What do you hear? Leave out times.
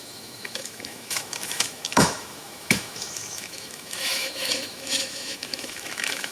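Handling sounds of a bamboo-tube trap and its cord: soft rustling with scattered light clicks and taps.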